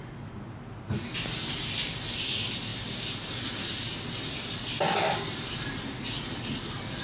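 Fluid pink soap batter pouring from a plastic pitcher into a loaf mold with a steady rushing, water-like hiss that starts suddenly about a second in, with one sharp knock about halfway through.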